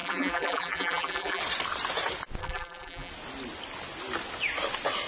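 Wet rustling and small splashes from hands sorting fish and frogs out of a mosquito net into a bucket, made of many quick clicks and crackles. A dull thump comes about halfway through.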